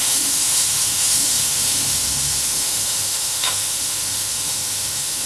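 Chopped ginger, garlic and green chilli sizzling in oil in a nonstick pan as they are stirred with a spatula, shallow-frying to cook off their raw smell. A single tap comes about three seconds in, and the sizzle cuts off suddenly near the end.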